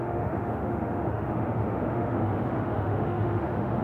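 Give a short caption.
Steady low outdoor rumble with a faint hum in it, even throughout, with no distinct bird calls standing out.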